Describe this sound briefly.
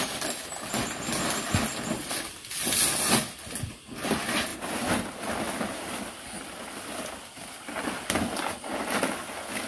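Irregular rustling and crinkling with many scattered light taps, uneven in loudness.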